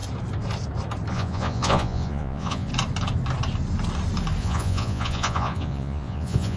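Irregular light clicks and taps from small hand work, over a steady low hum.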